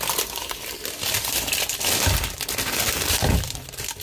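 Plastic instant-ramen wrapper crinkling and rustling as it is handled and the seasoning packet is taken out, with two dull knocks about two and three and a half seconds in.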